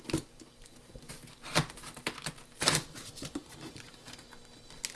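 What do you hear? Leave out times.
Packaging from a pump's box being handled: irregular rustling and crinkling.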